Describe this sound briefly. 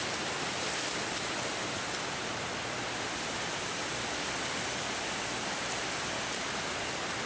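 Water pouring over a low concrete dam spillway, a steady even rush.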